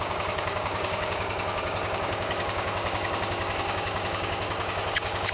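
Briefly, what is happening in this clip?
An engine idling steadily, a low, even pulsing hum.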